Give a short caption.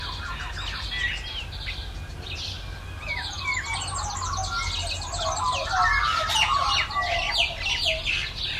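A chorus of wild birds singing: many quick high chirps and trills overlapping throughout.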